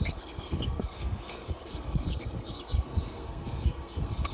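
Many short, high chirps from birds, each sliding downward, one held as a longer whistle about a second in. Low rumbling on the microphone runs underneath.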